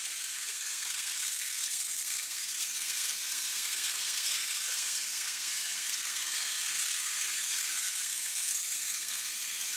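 Hornby Dublo three-rail model locomotive running around a loop of track: a steady, high rushing noise from its electric motor and wheels on the metal rails, with a faint low hum underneath.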